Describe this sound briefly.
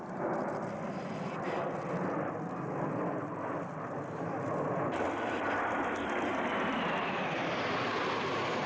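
Jet noise from a formation of six Kawasaki T-4 jet trainers flying past overhead.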